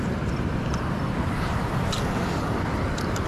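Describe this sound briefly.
Steady rushing of the river with wind buffeting the microphone.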